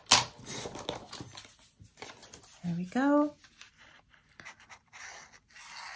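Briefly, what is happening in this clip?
Paper crafting at a desk: patterned paper and cardstock rustling and tapping, a pencil marking it, and a sliding paper trimmer cutting a strip.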